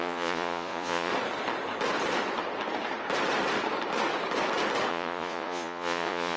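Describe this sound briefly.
Aerial fireworks going off in quick succession: a continuous dense crackle of small reports.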